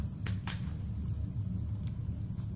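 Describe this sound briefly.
Plastic blind-basket packaging being handled and opened: a handful of sharp, irregular clicks and snaps over a steady low hum.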